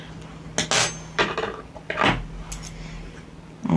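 A few short, sharp metallic clicks and clinks as a steel crochet hook is put down and a pair of scissors is picked up and opened, the loudest about two seconds in.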